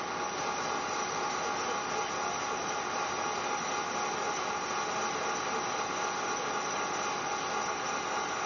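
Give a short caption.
Heavy CNC roll lathe turning a steel mill roll with the tool cutting continuously: a steady machine drone with several held whining tones.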